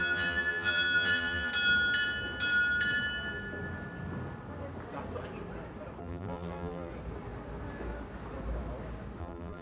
essen - essen, deiter, bell play
Eine weitere, lange Aufnahme des Glockenspiels an einem milden, windigem Frühsommertag um 12Uhr miitags.
Another recording of the bell play at 12o clock on a mild windy early summer day.
Projekt - Stadtklang//: Hörorte - topographic field recordings and social ambiences